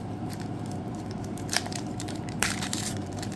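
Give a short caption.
Foil trading-card pack wrapper crinkling and tearing as it is opened by hand.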